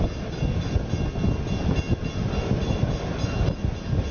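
Norfolk & Western 4-8-0 steam locomotive No. 475 running, heard as a steady low rumble made of quick, uneven beats.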